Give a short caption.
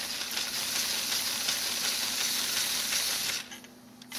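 LEGO pneumatic V8 engine running on compressed air: a steady hiss of air with fast, dense clicking and rattling from its plastic pistons, valves and crank.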